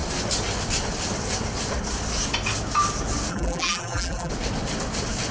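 Wire whisk scraping and clinking against a stainless steel mixing bowl in quick, repeated strokes, with two sharper clinks midway. It is hand-whisking flour into a beaten egg yolk, sugar and vanilla mixture for pastry cream.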